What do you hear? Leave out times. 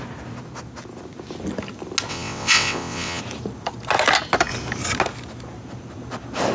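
Doodle dog licking and mouthing a plastic rotary-dial telephone.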